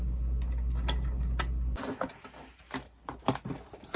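A steady low hum that cuts off suddenly about two seconds in, with a few sharp clicks over it, then scattered light clicks and rustles of hands handling small objects on a desk.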